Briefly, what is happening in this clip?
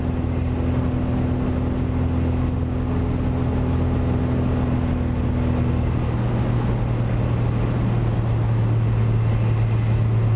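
Single-engine propeller aircraft's piston engine and propeller droning steadily, heard inside the cockpit during the approach to land.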